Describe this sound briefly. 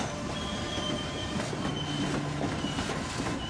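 Slow freight train of steel-slab flatcars rolling past, its wheels squealing steadily in high, wavering tones that come and go over the rumble of the cars.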